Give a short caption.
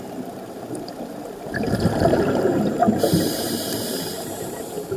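Scuba diver breathing through a regulator underwater: a hissing inhale.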